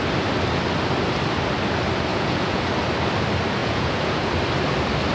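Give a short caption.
Steady rush of a fast-flowing river running over rocks and through small rapids.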